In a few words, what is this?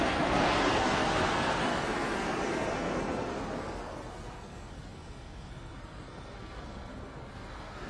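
waves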